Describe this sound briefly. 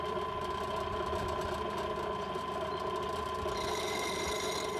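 Scattered light clicks and knocks from handling the bottle in the tub of water.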